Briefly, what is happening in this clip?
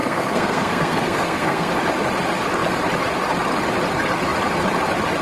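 Shallow rocky stream flowing over and around boulders: a steady rushing of water.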